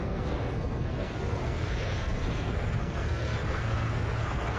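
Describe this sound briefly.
Boeing 777's jet engines in reverse thrust during the landing roll on a wet runway: a loud, steady rush, with wind on the microphone.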